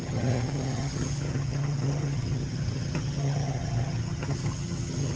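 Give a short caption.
Motorcycle engine heard from on the bike, its revs rising and falling repeatedly through gear changes, with steady wind noise over it.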